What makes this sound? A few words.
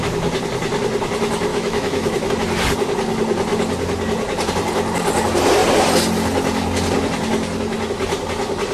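train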